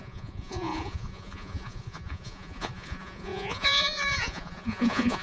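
Domestic cat meowing: a faint short call about half a second in, then two clear meows, one about three and a half seconds in and an arching one near the end.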